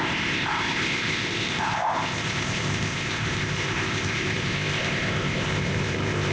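Riding lawn mower engine running steadily, getting louder over the last few seconds as the mower drives closer. A dog gives a few short barks in the first two seconds.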